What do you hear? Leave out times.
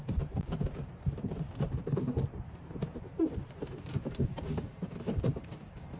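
Irregular clicks, squeaks and knocks of a wire being pulled around a window's rubber seal, the seal lip flicking over the frame as the glass is seated, with hands pressing on the glass.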